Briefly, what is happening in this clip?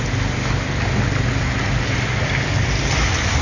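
Steady outdoor hiss of wet snow falling on a wet street.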